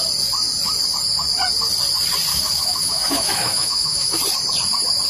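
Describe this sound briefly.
Steady high-pitched drone of insects.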